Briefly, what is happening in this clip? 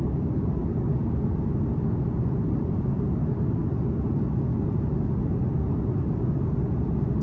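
Steady low drone inside the cabin of an Airbus A330 from its jet engines, even and unchanging.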